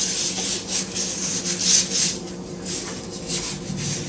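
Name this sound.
packing peanuts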